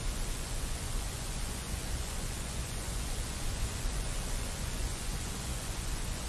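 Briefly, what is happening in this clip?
Steady white noise: an even, unchanging hiss with a deep rumble beneath it.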